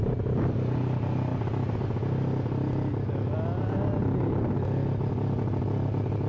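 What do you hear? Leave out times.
Motorcycle engine running at a steady pace while riding, with road and wind noise.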